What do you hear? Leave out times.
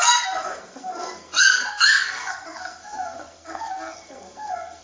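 Three-week-old Jämthund (Swedish Elkhound) puppies yelping, squealing and whining, many short high calls tumbling over one another.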